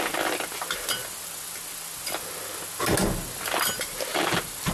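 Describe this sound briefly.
Horn button on a 1968 Chevrolet C10 steering wheel being pressed again and again, clicking and rattling in its cup as the horn contact is tested with the horn disconnected.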